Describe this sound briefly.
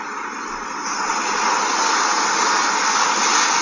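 Sea surf washing up a sandy beach.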